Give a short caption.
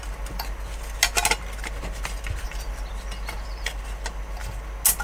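Scattered small clicks, taps and knocks of a plastic control-box faceplate, circuit board and microswitches being handled and fitted back together.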